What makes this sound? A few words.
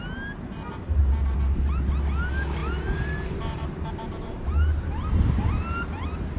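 jet airliner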